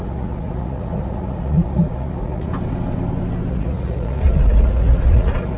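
Vehicle engine and driving noise heard inside the cab, a steady low hum with louder low rumbling about four to five seconds in.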